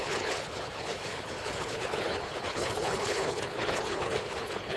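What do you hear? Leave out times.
Wind buffeting the microphone over the steady hum of a motorboat's engine running, with choppy water around the hull.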